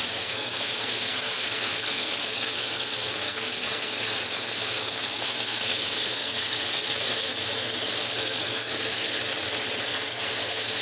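Breaded chicken breast fillets sizzling steadily in hot frying oil in a pan.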